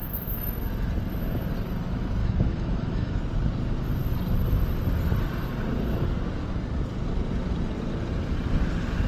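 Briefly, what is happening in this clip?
Motorcycle being ridden slowly in traffic, heard from the rider's own position: its engine running under a steady low rumble of wind and road noise on the bike-mounted microphone.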